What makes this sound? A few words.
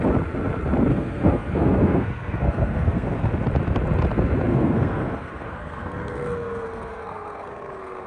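wind noise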